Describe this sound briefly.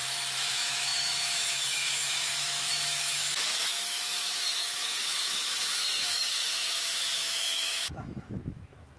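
Angle grinder with a cut-off disc slicing through a rusty flat steel bar: a steady, gritty hiss over the motor's whine, which wavers slightly as the disc bites.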